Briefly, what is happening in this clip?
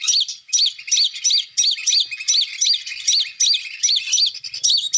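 Sunbird (sogon) calls played from a speaker as a trapping lure.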